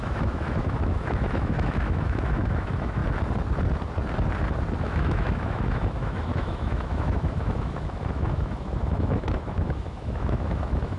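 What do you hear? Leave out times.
Wind buffeting the microphone of a fast-moving vehicle, mixed with its road and engine noise, fluttering unevenly in loudness.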